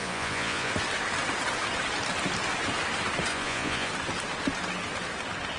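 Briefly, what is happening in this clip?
Arena crowd noise.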